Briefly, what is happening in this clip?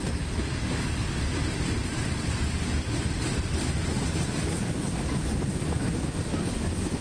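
Freight train tank cars rolling past close by: a steady rumble and clatter of steel wheels on the rails.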